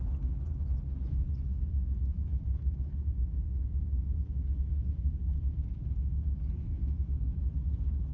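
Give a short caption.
Steady low rumble of a bus driving, heard from inside the cabin.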